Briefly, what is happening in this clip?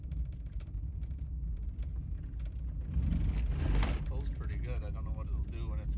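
Vehicle engine running with a steady low rumble while towing a welded steel-pipe frame on skids along the road.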